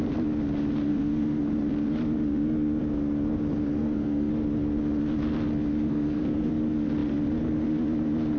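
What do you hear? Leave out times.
Off-road dirt bike engine running hard at speed.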